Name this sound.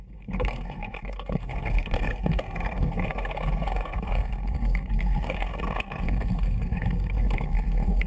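mountain bike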